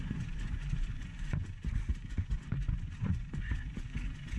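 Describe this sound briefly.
A vehicle engine running steadily, with many short knocks and rattles throughout.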